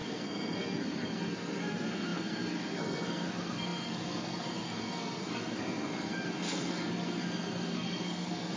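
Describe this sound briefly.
Automatic tunnel car wash machinery running, a steady hum with several held tones.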